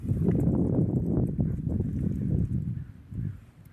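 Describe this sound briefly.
A horse's hoofbeats on soft arena dirt as it moves from a walk into a lope.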